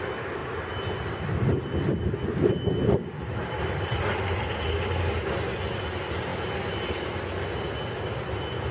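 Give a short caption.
Subway train (R62A cars) running along an elevated steel viaduct, a steady rumble of wheels on rail.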